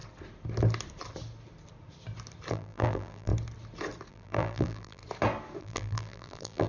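Hands kneading activated fluffy slime, made from glue, shaving cream and boric solution, in a stainless steel bowl: irregular squishing with sharp sticky pops and clicks, several of them loud, at uneven intervals.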